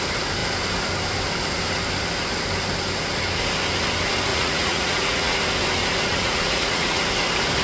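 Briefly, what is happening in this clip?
Steady rain falling: an even, unchanging hiss.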